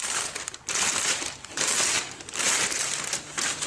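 Clear plastic packaging bag crinkling as it is handled, in several bursts with short breaks between them.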